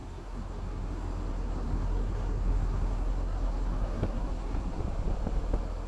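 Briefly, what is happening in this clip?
Moving air buffeting the microphone.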